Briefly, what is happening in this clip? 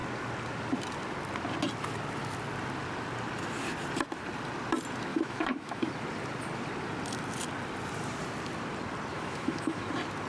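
Steady rushing of a river.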